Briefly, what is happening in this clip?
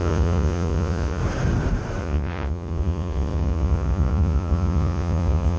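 A vehicle's engine running while travelling along a road, with road rumble and wind on the microphone.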